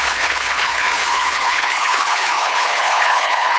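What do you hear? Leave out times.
Large studio audience applauding steadily, with cheers and shouts over the clapping.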